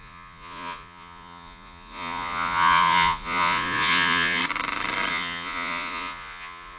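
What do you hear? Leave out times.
Dirt bike engine running under the rider, heard from the helmet, its revs rising and falling as the bike is ridden along a rough dirt track.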